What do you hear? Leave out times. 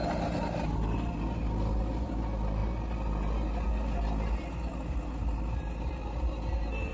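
Diesel engines of a Massey Ferguson tractor and a JCB 3DX backhoe loader running at work as the backhoe loads soil into a tractor trolley.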